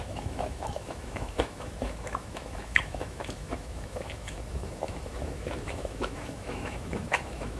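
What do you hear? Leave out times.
A person chewing and crunching crisp food close to the microphone, with frequent irregular bites and smacks.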